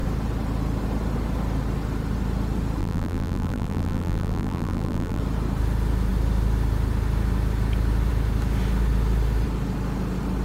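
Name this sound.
car engine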